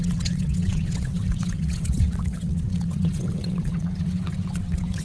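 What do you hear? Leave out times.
Wet splashing and slapping of catfish flopping in shallow muddy water, over a steady low hum.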